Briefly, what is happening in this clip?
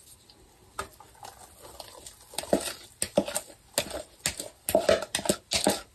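Batter being scraped and tapped out of a mixing bowl into a loaf pan with a spatula.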